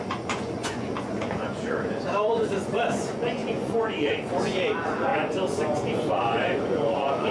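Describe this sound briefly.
Inside the cabin of a vintage transit bus under way: a steady engine drone, with passengers' indistinct talk over it.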